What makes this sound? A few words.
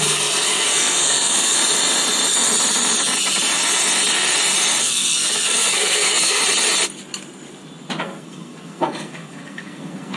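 powder coating gun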